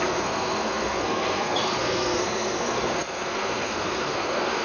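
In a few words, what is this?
furnace burner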